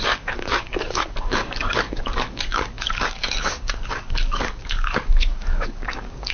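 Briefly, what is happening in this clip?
Hard shells of marinated crustaceans cracking and crunching as they are bitten and pulled apart, with chewing between the irregular, sharp cracks.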